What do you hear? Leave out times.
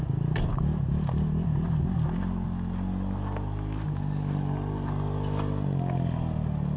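Motorcycle engine running as the bike approaches, its pitch rising and falling with the throttle.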